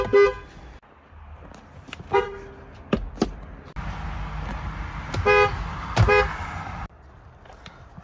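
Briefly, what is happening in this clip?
A rapid string of different cars' horns, one car after another with abrupt cuts between them.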